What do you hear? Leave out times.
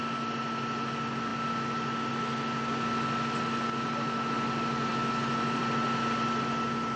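Jet aircraft turbine running steadily.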